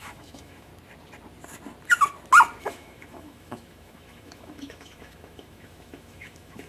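English bulldog puppy giving two short, high whimpers, each falling in pitch, a little over one and a half seconds in, with scattered light ticks around them.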